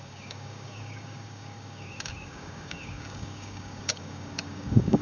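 Outdoor background: a steady low hum with a few faint chirps and sharp clicks, then wind buffeting the microphone about four and a half seconds in.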